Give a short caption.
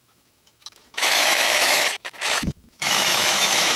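Corded DeWalt jigsaw cutting a hole through steel flat bar, its blade stroking with a rough, rasping buzz.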